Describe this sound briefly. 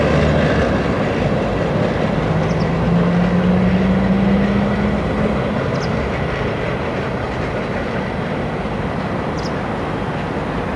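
DR1A diesel multiple unit moving away.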